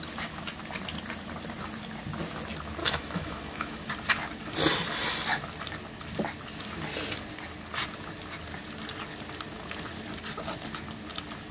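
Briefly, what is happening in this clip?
German Shepherd puppies eating kibble together from a stainless steel feeding pan: steady chewing and smacking, with a dense run of small clicks and a few sharper ones as mouths and food knock against the metal.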